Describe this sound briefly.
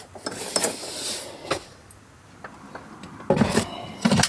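Gear and a wooden storage box being handled and set onto wooden shelves: scattered knocks and clicks, with two longer, louder stretches of rustling and scraping.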